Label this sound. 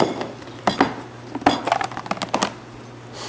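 kitchen utensils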